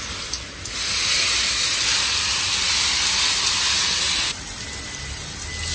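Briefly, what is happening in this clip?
Garden hose spray nozzle spraying water onto potted plants and leaves.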